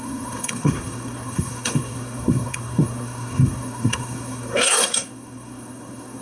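Handling noise: about a dozen light clicks and knocks over a few seconds, then a short scraping rustle about four and a half seconds in. A low steady hum stops right after the rustle.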